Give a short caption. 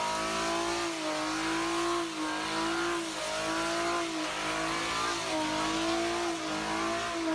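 Car doing a burnout.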